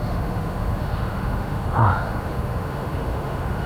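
Outdoor ambience of a steady low rumble, like wind on the microphone, with faint bird chirps. A man gives a short grunt about two seconds in.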